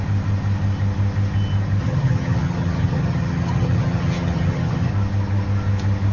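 Steady low hum, pulsing a few times a second, with a few faint clicks near the end.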